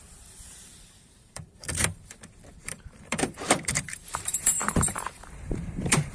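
Footsteps on snow, then a key ring jangling and a key working the door lock of an Opel Zafira, with a run of clicks and rattles. The driver's door latches open with a louder knock near the end.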